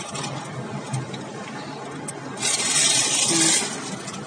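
Thin clear plastic bag crinkling and rustling as it is handled, loudest for about a second around two and a half seconds in.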